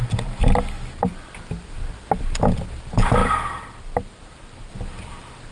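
Boots crunching on loose gravel and rock as someone walks, a step roughly every half second, with a longer scrape a little after three seconds in; the steps fade and thin out over the last two seconds.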